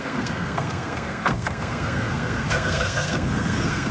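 Car engine running close by, with a steady rumble and street noise, and the car door shut with a knock about one and a half seconds in.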